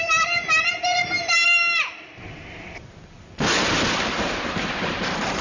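A child's high voice calling out in long, drawn-out words, ending about one and a half seconds in. After a short lull, a sudden loud boom hits about three and a half seconds in and rolls on as a heavy rumble.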